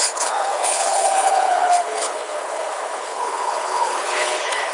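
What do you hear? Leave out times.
Metallic clinks and rattles from a floor jack and jack stands being worked, over a steady background hum.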